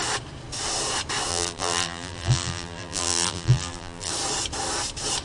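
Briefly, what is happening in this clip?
Airbrush spraying paint in short hissing bursts that stop and start.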